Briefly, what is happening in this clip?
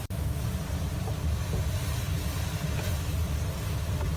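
Cabbage and meat sizzling in a wok as they are stir-fried with a wooden spatula: a loud, steady hiss over a low steady hum.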